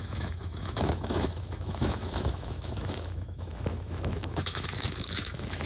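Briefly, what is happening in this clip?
A mailing envelope being torn open and its packaging crinkled by hand.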